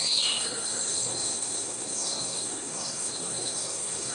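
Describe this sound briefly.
Outdoor nature ambience: small birds chirping over a steady, high insect buzz.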